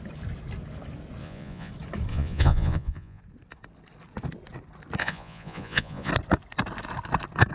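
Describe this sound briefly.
Wind on the microphone and water washing against jetty rocks.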